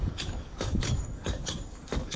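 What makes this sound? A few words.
footsteps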